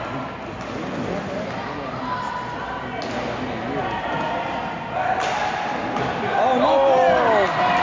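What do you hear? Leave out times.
Roller hockey play echoing in an arena: sharp clacks of sticks on the puck and the boards, and short squeaks from skates on the plastic rink floor, with voices in the hall.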